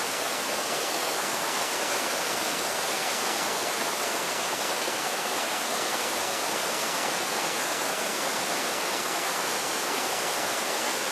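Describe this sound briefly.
Fast mountain creek running over rocks and boulders in shallow rapids: a steady rush of white water with no breaks.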